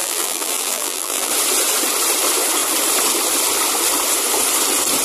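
Shallow river running fast over a stony bed, a faint, steady rush of water.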